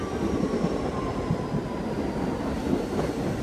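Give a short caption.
Kawasaki-built R68A subway train pulling into a station and slowing. The rumble of wheels on rail grows louder as it comes alongside.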